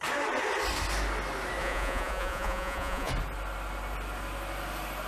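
Cold car engine, freshly filled with 15W40 oil and a new filter, starting up and settling into a steady idle. A single sharp knock about three seconds in.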